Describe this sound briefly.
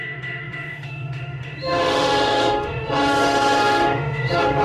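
Railroad crossing warning bell ringing steadily while an approaching Metra commuter train sounds its air horn in several groups of blasts.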